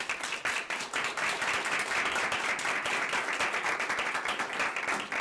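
Audience applauding, a dense crowd of clapping hands that starts abruptly and thins out near the end.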